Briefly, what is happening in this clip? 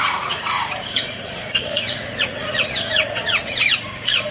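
Birds calling.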